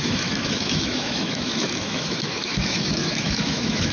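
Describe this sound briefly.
G scale model train running along its track, heard from a camera riding on the train: a steady rumble of motor and wheels with occasional sharp clicks.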